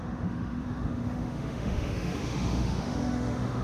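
A road vehicle passing close by: engine hum and tyre noise build up through the middle and ease near the end.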